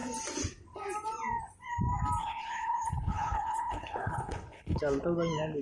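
Indistinct high-pitched voices talking, with a couple of sharp clicks in the later part.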